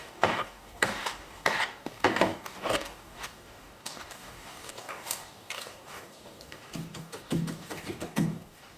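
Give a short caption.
Workshop handling noise: cups, tins and tools knocking and clattering on a bench.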